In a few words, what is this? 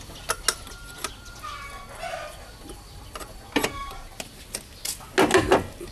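knocks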